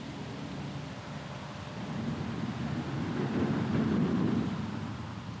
Martin Goodman Trail, Toronto, ON, Canada - WLD 2018: Unwin Ave.
Rustling poplar leaves, birds, cars crossing metal bridge, light aircraft.
18 July 2018